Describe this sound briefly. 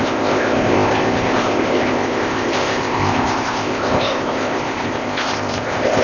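Running noise from under a REO 6x6 army truck as it drives slowly over a rough, rocky track: a dense, steady drone of engine, drivetrain and tyres on stone, with occasional knocks and faint short squeaks.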